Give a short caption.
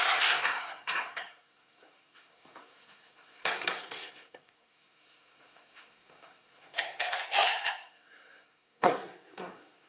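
Dishes and kitchenware being handled and set down.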